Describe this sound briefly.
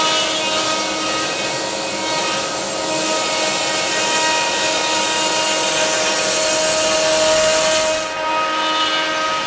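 Yeti Smartbench CNC router spindle cutting dados into a plywood cabinet side, with dust extraction running: a steady whine of several pitches over hiss.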